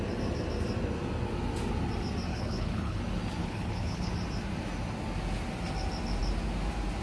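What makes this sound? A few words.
ambient noise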